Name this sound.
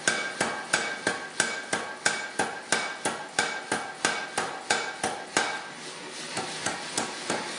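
power hammer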